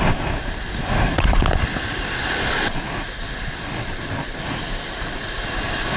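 Small surf washing up on a sandy beach, with three sharp knocks close to the microphone about a second in.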